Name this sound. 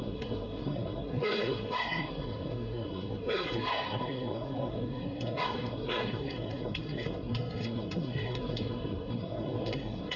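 traffic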